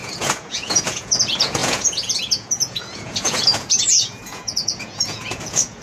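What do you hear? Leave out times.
European goldfinches chirping and twittering in quick, high, short notes that come in clusters. A brief rustle is heard now and then.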